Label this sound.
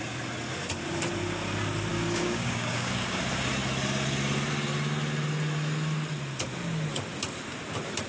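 vehicle engine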